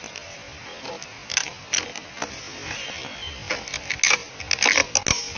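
Scattered sharp clicks and knocks from handling an air rifle and the camera fixed to its scope. They are sparse at first and come thick and fast from about four seconds in, the loudest one there.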